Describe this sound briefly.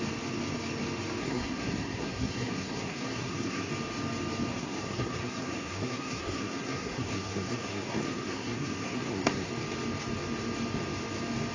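Steady machine hum, with a few faint, scattered metallic clicks from a wrench turning a bolt to flare a rivnut in a car's sheet-metal body.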